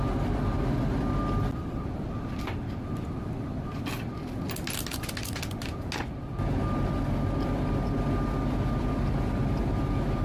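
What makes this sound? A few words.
machinery hum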